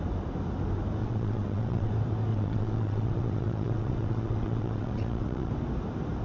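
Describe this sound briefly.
Steady road noise of a car driving on a wet, slushy highway, heard from inside the cabin: tyre hiss on the wet pavement over a low, even hum.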